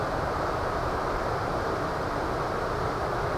Austad, Bygland, Norway - WLD setesdal valley by night
recorded close to midnight from a terrace overlooking the setesdal valley - heard are wind, a waterfall (about 1km away, but fully visible) and very occasionally a passing bird.